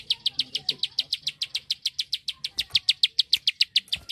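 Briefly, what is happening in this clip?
Prinia (prenjak sawah) giving its rapid 'klik klik' call.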